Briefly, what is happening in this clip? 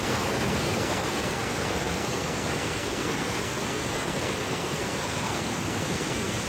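Fast-flowing, silt-laden water of the Sutlej River rushing and churning in standing waves. A steady, unbroken rushing noise.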